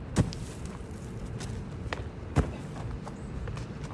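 Feet of a freerunner landing from a flip with a sharp thud about half a second in, then a few scattered footfalls and thuds on dirt and wood mulch, the loudest about two and a half seconds in.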